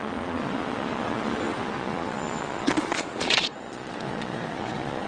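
Steady low rumble and hiss of background noise, with a brief clatter of knocks about three seconds in. No bells are ringing.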